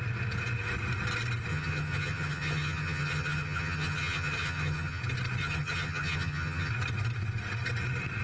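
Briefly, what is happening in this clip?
A race buggy's built LS1 V8 running hard under load, heard from inside the open cockpit, with frequent short knocks and rattles throughout as the car drives over rough desert track.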